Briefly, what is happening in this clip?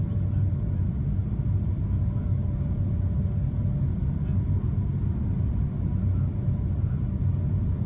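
Steady cabin noise inside an Embraer 175 airliner descending on approach: a deep, even roar of airflow and the two GE CF34-8E turbofan engines, with a faint steady whine above it.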